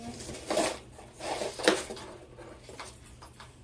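Costume jewelry clinking and rattling as a pile of metal chains, bangles and acrylic beads is handled and sorted, in a few short clattering bursts about one and two seconds in.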